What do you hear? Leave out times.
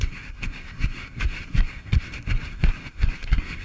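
Running footsteps.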